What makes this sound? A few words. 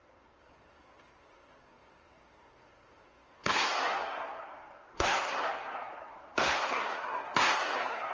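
pistol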